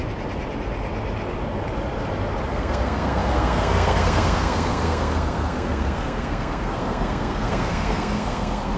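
Steady outdoor rumble and hiss, swelling about three and a half to four and a half seconds in and easing off again.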